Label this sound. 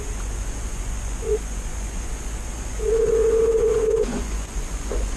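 call tone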